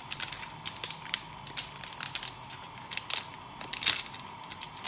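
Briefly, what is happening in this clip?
Irregular crinkling and sharp clicks, as of small objects or packaging being handled, over a faint steady hum.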